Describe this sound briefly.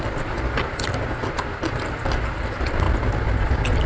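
Heavy rain pouring steadily.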